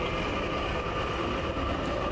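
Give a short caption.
Metro train running through the station.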